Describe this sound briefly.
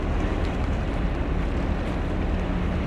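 Wind buffeting the microphone over water noise.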